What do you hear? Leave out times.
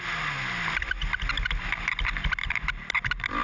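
2013 Honda CRF250R's single-cylinder four-stroke engine, heard from the rider's helmet, revving up and falling back again and again as the rider opens and rolls off the throttle. The helmet visor squeaks over the bumps.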